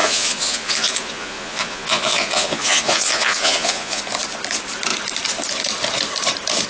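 Screwdriver turning a screw out of a hard drive's metal case: a faint run of irregular small clicks and scrapes.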